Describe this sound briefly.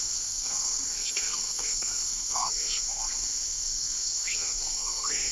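Steady, unbroken chorus of insects shrilling in the woods at dusk, high-pitched and even, with faint low talk breaking through now and then.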